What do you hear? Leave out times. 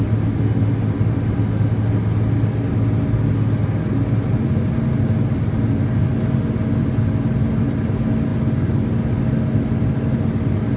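Diesel engine of a New Holland tractor running steadily with a round baler hitched behind: an even low hum with a few faint steady whining tones over it.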